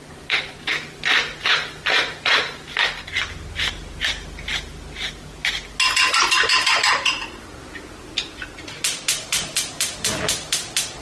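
Wooden pepper mill turned by hand over a bowl, grinding in runs of crisp clicks: a slower run of about ten strokes, a fast burst about halfway through, and another quick run near the end.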